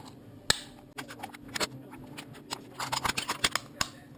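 Thin aluminium soda can being cut and torn apart along a scored line with a sharp tool: irregular sharp clicks and crackles of the metal, thickest in the second half.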